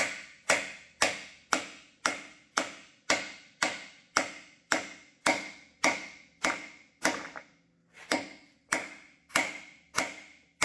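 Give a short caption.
A hammer repeatedly striking a rod through a stacked-nylon driver disc, pounding an axle bushing into the axle bore of a PistenBully 400 Park snowcat.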